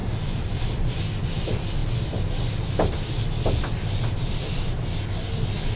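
Handheld eraser rubbed back and forth across a dry-erase whiteboard, wiping off marker writing in quick strokes, about three a second, that stop shortly before the end.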